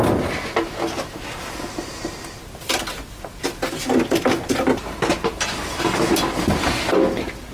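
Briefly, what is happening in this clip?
Workshop handling noises.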